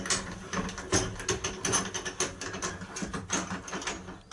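Hand-cranked pigeon-box lid winder being wound, its mechanism giving a run of irregular clicks and rattles, several a second, as the lid is wound down shut.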